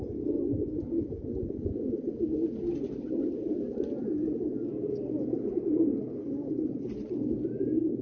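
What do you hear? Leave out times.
A flock of fancy domestic pigeons cooing, many birds overlapping into a steady, continuous low murmur of coos.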